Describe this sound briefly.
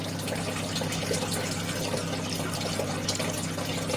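Aquarium filter returning water into the tank: a steady trickling and splashing over a constant low pump hum.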